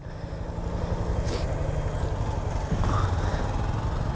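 Yamaha Fazer 250 motorcycle's single-cylinder engine pulling away from a stop, getting louder about half a second in and then running steadily under acceleration.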